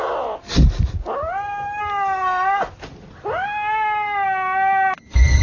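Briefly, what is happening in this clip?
Kitten giving three long, drawn-out yowling meows, the first falling in pitch.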